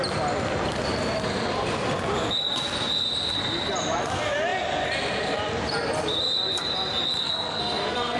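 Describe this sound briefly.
Basketball game in a gymnasium: a dribbled ball bouncing on the hardwood and players' voices and calls ringing through the echoing hall.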